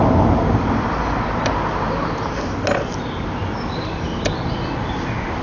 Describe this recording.
At the "Pförtnerhäuschen", Beelitz Heilstätten, former janitor's lodge, now an inn with very tasty asparagus dishes, as is the regional prime specialty.